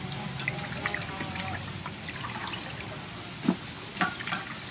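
Hands sloshing and rubbing raw chicken gizzards in a stainless steel bowl of water, with irregular splashes and drips. Two louder splashes come near the end.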